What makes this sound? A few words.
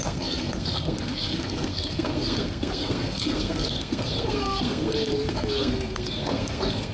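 bird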